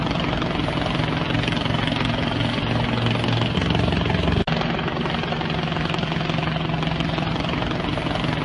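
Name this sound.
engine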